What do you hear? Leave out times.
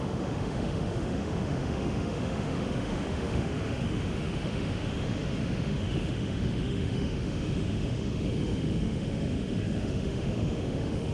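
Ocean surf washing steadily, with wind buffeting the microphone in a low, continuous rush.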